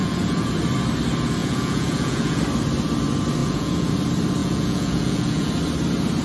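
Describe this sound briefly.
Hydraulic scrap metal baler running, its motor and hydraulic pump giving a steady hum with a constant whine while the rams compress scrap and push out the bale.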